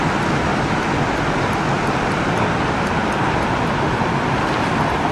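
Steady rushing noise of river water flowing over a shallow rocky riffle.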